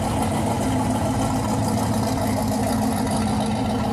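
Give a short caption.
Classic Chevrolet muscle cars' engines running at low speed as they roll past one after another: first a 1966 Chevy II Nova.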